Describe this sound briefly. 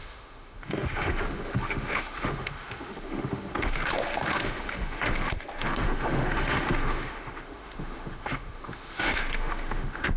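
Sea water splashing and slapping against a kayak's hull as it is paddled through choppy water, with paddle-blade strokes. It gets louder.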